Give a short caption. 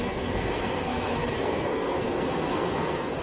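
Norfolk Southern freight cars rolling past close by: steady noise of steel wheels on the rails, with frequent clicks as the wheels pass over the rail joints.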